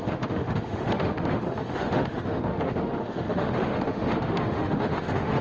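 A passenger train running at speed, heard from on board, with heavy wind buffeting the phone's microphone. The noise is loud and steady, with faint irregular clicks.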